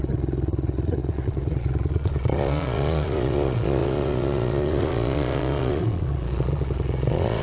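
Honda CRF250X single-cylinder four-stroke dirt bike engine idling, then revved about two and a half seconds in. It dips back briefly, climbs again and holds for about two seconds, eases off, and picks up once more near the end.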